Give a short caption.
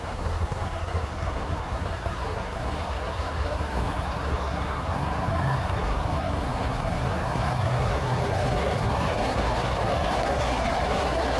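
ET2 DC electric multiple unit approaching and passing.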